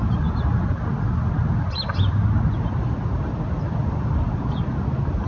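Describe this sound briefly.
Steady low outdoor background noise.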